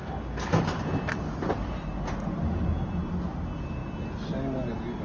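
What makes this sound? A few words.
hand tools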